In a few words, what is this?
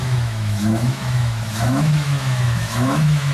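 car engine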